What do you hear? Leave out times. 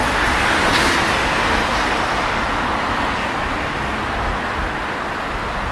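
Busy city road traffic.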